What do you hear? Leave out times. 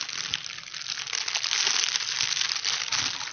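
Thin plastic bags being crumpled and crinkled without a break, a dense, uneven crackling rustle.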